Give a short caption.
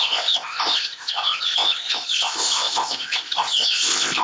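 Many young chicks peeping together: a dense, unbroken chorus of short, high, falling cheeps.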